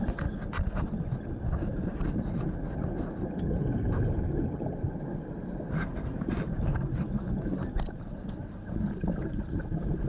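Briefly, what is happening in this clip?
Gurgling, rumbling water noise picked up by an underwater camera on the river bottom.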